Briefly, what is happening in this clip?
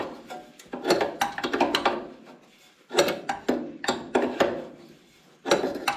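Hand tool working a hydraulic hose fitting on an excavator.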